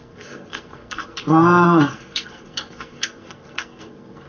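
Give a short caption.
Close-up eating sounds of a person chewing spicy cold noodles (bibim naengmyeon): a steady run of small wet mouth clicks and smacks.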